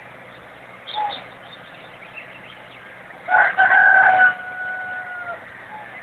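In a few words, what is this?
rooster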